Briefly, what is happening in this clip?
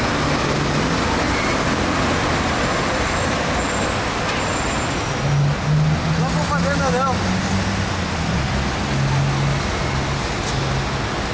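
Road traffic noise from cars and buses stopped and moving in a street.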